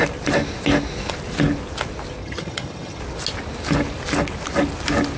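Smoked pork shoulder being pulled apart with a utensil in each hand on a wooden cutting board: irregular clicks and taps as the utensils strike the board, a few a second, with soft tearing of the meat.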